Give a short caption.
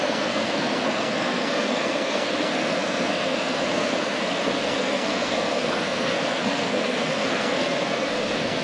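A mountain stream rushing over rocks in small cascades: a steady, even rush of water.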